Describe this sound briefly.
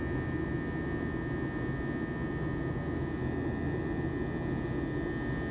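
Airliner cabin noise in the climb after takeoff, heard beside the wing: the turbofan engines' steady deep rush with several steady high whining tones over it.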